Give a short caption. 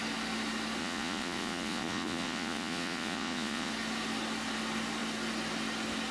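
Steady machine hum with one steady low tone running through it, like a fan or appliance running.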